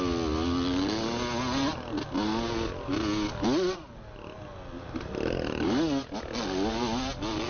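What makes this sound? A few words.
dirt bike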